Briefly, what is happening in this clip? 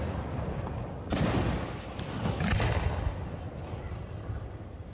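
Aerial fireworks bursting overhead: about ten sharp bangs at irregular intervals, some in quick pairs, each trailing off in a short low rumble.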